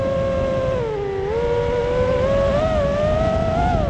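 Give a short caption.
FPV freestyle quadcopter's electric motors and propellers whining, the pitch rising and falling with the throttle.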